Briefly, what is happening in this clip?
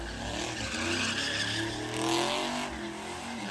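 Old pickup truck doing donuts and a burnout: its engine held at high revs that keep rising and falling, over the rear tyres squealing as they spin on the pavement.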